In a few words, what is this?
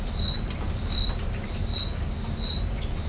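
cricket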